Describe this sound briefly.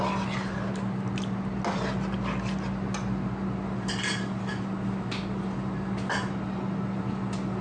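Spatula stirring chicken and yogurt in a cooking pot, with irregular scrapes and clinks against the pot. A steady low hum runs underneath.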